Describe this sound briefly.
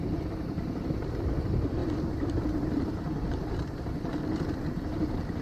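Trail motorcycle engine running at a steady pitch while it is ridden over a dirt track, with a continuous rumbling noise underneath.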